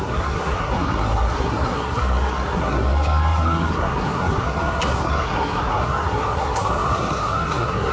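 City street traffic noise with an emergency vehicle siren: a low rumble swells about three seconds in, and near the end a siren wail rises in pitch and holds high.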